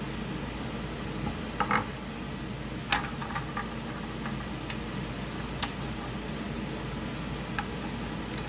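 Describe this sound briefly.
Chef's knife tapping now and then on a wooden cutting board while dicing a red bell pepper, over a steady low hum.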